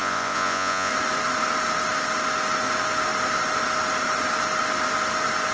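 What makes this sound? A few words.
3D printer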